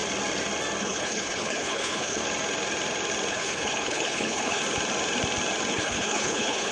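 Homemade model steam engine with two cylinders driving a corkscrew, running steadily under steam from its gas-fired boiler: a dense, even hiss with mechanical running noise, and a few low knocks near the end.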